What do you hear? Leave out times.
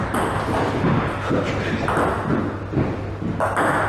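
Plastic table-tennis ball clicking off paddles and the table.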